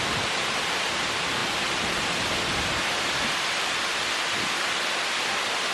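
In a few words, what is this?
waterfall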